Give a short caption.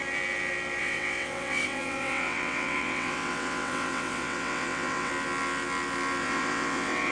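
CNC router spindle with a 1/4-inch roughing end mill cutting hard Honduran rosewood at a 40 inches-per-minute feed: a steady motor whine over the rasp of the cut.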